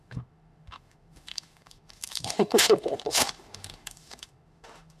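Foil wrapper of a trading card pack crinkling and tearing as it is ripped open, a loud crackling burst lasting about a second and a half in the middle. A soft knock comes just before it, near the start.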